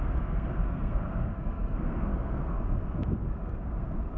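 Boeing 747-8 freighter's four GEnx-2B turbofan jet engines rumbling deeply as the plane climbs away after takeoff, slowly fading as it recedes.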